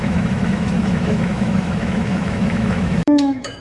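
Braised chicken sauce bubbling steadily in a pan over the heat. It stops abruptly near the end, followed by a brief vocal hum and a few clicks.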